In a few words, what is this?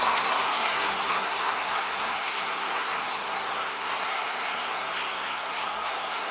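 applause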